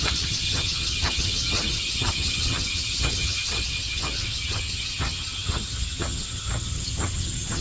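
Footsteps on a paved path at a steady walking pace, about two a second, over a steady high-pitched insect chorus.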